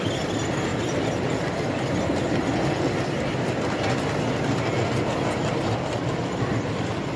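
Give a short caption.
Model railway goods train of wagons running along the layout's track, a steady unbroken noise with no pauses.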